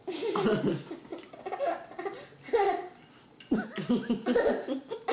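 Laughter, coming in several bursts with short pauses between them.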